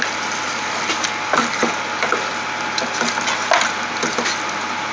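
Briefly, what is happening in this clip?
A spoon knocking and scraping against a steel saucepan as raw chicken pieces are stirred into a spice mix, in irregular clicks and knocks.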